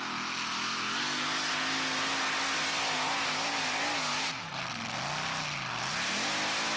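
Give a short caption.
Modified pulling tractor's engine.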